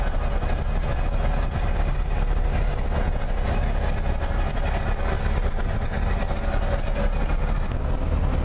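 Ford Ranger pickup driving along a dirt road, heard from inside the cab: a steady low rumble of engine and tyres.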